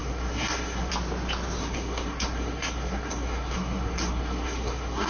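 Eating with chopsticks: scattered light clicks and taps of wooden chopsticks against a plastic food container, bunching into a quick run near the end.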